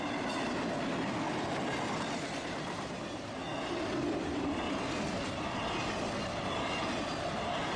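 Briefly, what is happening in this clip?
A double-stack container freight train rolling past at steady speed, its wheels rumbling and clattering on the rails without a break.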